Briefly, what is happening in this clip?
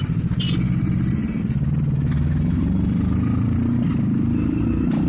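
Road traffic: motor vehicle engines running, their pitch rising and falling.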